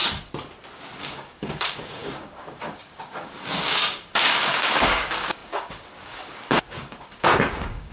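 A heavy cloth sofa cover rustling and flapping as it is shaken out and dragged over a sofa, in a string of swishes, with a sudden thump about five seconds in.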